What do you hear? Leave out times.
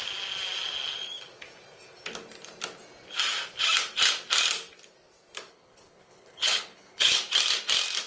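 Handheld power drill driving bolts into the ball screw's end mount on a mill table.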